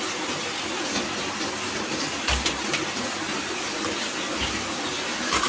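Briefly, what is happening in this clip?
Soft room tone with four faint taps as dough balls are rolled between the palms and set down on a steel plate.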